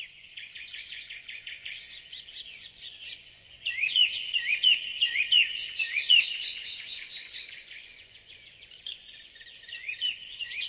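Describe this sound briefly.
Recorded songbird chorus.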